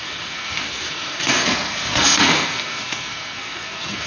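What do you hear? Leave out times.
Boxing gloves landing in sparring.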